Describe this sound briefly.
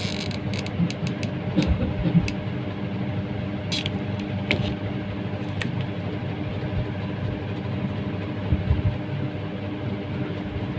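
Hand-crafting noise: jute twine rustling and a plastic cup crinkling as they are handled and pressed together, with scattered small clicks and brief rustles.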